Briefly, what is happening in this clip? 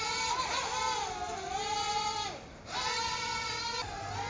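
WL Toys Q242G micro quadcopter's motors and propellers whining in flight.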